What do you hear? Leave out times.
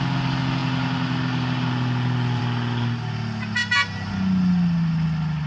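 Heavy truck engines running steadily under load, towing a truck that is stuck in mud.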